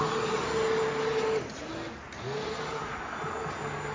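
Electric hand blender running in a bucket of blueberry soft-serve ice cream mix, a steady motor hum; it cuts out about one and a half seconds in and starts up again under a second later.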